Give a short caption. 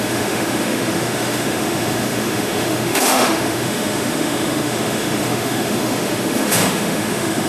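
Computer-to-plate platesetter and plate processor running with a steady mechanical hum as an offset printing plate is fed on the roller conveyor into the processor.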